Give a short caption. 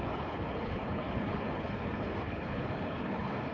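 Airbus A220-300's twin Pratt & Whitney PW1500G geared turbofans on landing approach: a steady jet rumble with a thin high whine on top.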